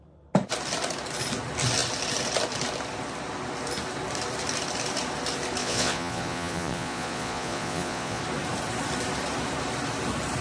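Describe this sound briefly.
Vacuum cleaner running over carpet, sucking up confetti that crackles and rattles through it in scattered sharp ticks.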